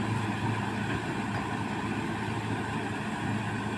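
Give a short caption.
Sonalika DI 750 tractor's diesel engine running steadily under load, powering a Dasmesh straw reaper as it chops wheat stubble into bhusa and blows it into a trailer.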